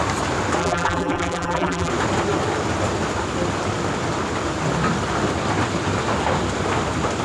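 Steady rain falling, an even hiss, with a few faint ticks.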